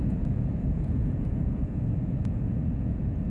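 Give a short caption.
Airbus A320 cabin noise on final approach and landing: a steady low rumble of airflow and engines.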